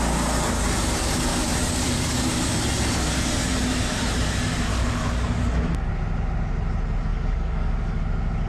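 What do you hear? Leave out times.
Wood-Mizer LT15 Wide portable bandsaw mill running, its engine driving the band blade through an ash log. The engine note shifts a few times.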